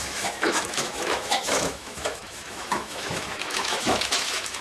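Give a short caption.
Cardboard box and its packaging being opened and handled by hand: scattered scrapes, taps and rustles of cardboard flaps and inserts.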